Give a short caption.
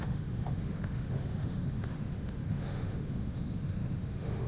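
Insects chirping.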